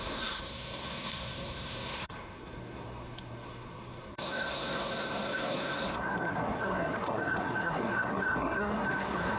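Dental handpiece running with a steady high whine over a hiss of suction or spray, starting about four and a half seconds in. Before that, a hiss cuts off about two seconds in.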